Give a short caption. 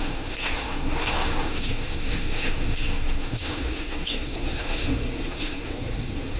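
Eating by hand: luchi (puffed fried bread) being torn and chewed, with scattered small clicks and clinks against plates and glasses, over a steady faint hum.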